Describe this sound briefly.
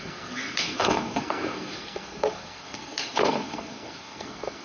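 A few small, sharp clicks and taps from handling tiny pin-header parts and tools on a wooden workbench.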